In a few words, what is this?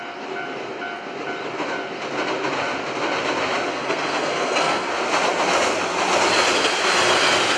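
train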